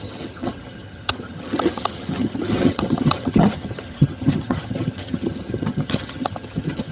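Kittens scampering and pouncing across a floor: light scattered patters and knocks of paws, with one loud thump about three and a half seconds in.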